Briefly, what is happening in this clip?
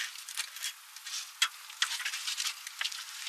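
Handling noise as gear and split firewood are moved about in a minivan's cargo area: irregular sharp knocks and clacks with rustling between them. The sound is thin, with no bass.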